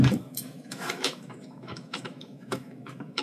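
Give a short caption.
Light clicks and taps of plastic watercolour half pans being handled and pressed into a metal paint tin.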